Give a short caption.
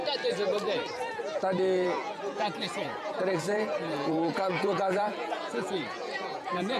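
Several people talking at once in overlapping conversation, men's voices, with no other sound standing out.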